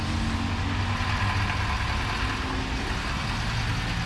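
Ford F-450's 6.7-litre Power Stroke diesel V8 idling steadily, a constant low hum with a steady hiss above it.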